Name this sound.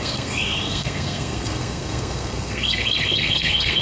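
songbird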